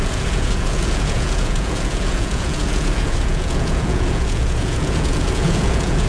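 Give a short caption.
Suzuki Eeco van driving, its 1.2-litre four-cylinder petrol engine running over a steady, heavy low road rumble.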